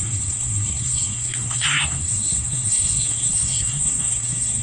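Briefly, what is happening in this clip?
Rice-field ambience: a steady high insect drone with scattered short bird chirps, over low wind rumble on the microphone.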